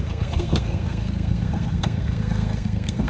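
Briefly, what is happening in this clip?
A boat engine running with a steady low drone, with scattered short knocks and clicks on top.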